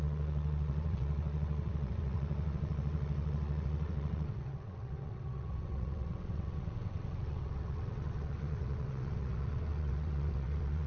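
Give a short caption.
Truck's diesel engine droning steadily in the cab while driving on the highway, heavy in the low end.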